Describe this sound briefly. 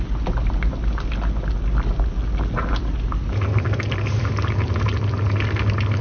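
Spicy braised chicken stew bubbling and popping in a pot as it simmers over medium-low heat, heard in several short takes.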